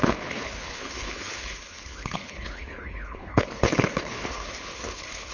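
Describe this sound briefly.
Fireworks display.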